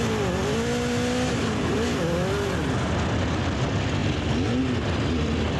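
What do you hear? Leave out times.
A methanol-burning sandrail and a Jeep Wrangler JK off-road race rig racing over a dirt course with whoops. Their engines rev up and down repeatedly as they run through the bumps.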